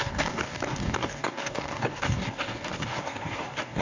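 Several people running and scuffling on dirt ground: a quick, irregular run of sharp footfalls and scrapes.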